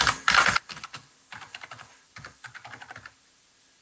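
Computer keyboard typing: a run of quick, faint keystrokes entering a ping command at a terminal, after a couple of louder short sounds at the start. The typing stops a little after three seconds in.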